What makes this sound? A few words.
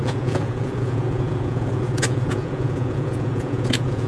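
hum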